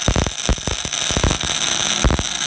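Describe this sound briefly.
MIG welding arc crackling and spitting as a bead is run on steel plate.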